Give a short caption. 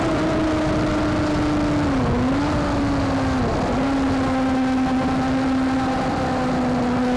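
Kawasaki ZX-10R inline-four racing engine at full race pace, with heavy wind rush.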